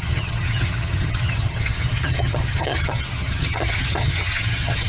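Small wood campfire crackling, with scattered sharp irregular ticks as a stick is worked among the coals, over a steady low hum.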